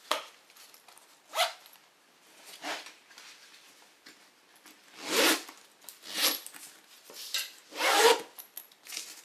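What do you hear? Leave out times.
Nylon backpack being handled and zipped: soft rustling of the fabric.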